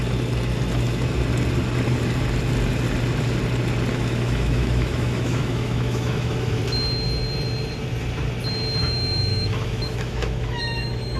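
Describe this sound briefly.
Automatic induction ramen cooking machine running with a steady hum.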